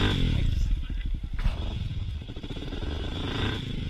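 Trail motorcycle engine revving hard on a hill climb, its pitch swinging up and down at first, then running on a little lower.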